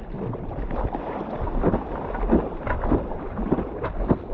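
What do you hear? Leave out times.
Water splashing and rushing against a stand-up paddle foil board in choppy water, with wind buffeting the camera microphone.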